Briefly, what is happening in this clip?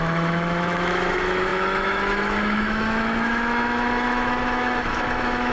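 2003 Yamaha R1's inline-four engine running hard on track.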